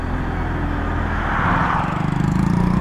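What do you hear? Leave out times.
Lexmoto Echo 50cc moped running at cruising speed, a steady engine drone with wind rush on the microphone.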